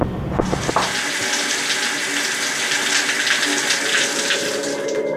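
A few sharp clicks, then water running from a tap for about four and a half seconds with a steady, spattering hiss that stops shortly before the end.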